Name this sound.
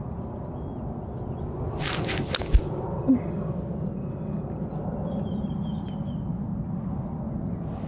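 golf club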